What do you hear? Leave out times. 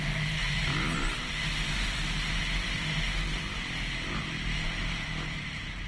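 Dirt bike engine running hard on a motocross track, its pitch rising and falling with throttle and gear changes.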